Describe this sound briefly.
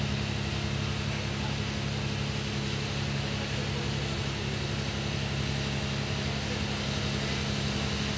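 A boat's engine running at a steady speed, a constant low drone that does not change, under a steady rushing noise.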